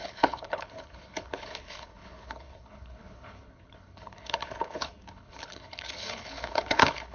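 Plastic and cardboard toy packaging crinkling and rustling as it is handled and pulled open, in irregular bursts, loudest near the end.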